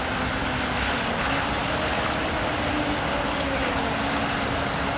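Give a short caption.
Small RC hydrofoil boat's electric outrunner motor running steadily on a 2S LiPo, a low hum whose pitch shifts slightly with the throttle, over a steady hiss of water and wind.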